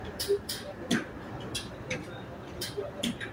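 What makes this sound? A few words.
animal call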